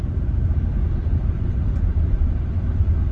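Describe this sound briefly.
City bus heard from inside the passenger cabin while driving.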